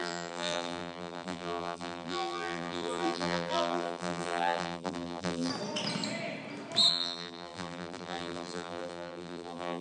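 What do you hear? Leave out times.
Basketball being played on a hardwood gym floor, echoing in the large hall: the ball bouncing, footfalls and repeated short knocks.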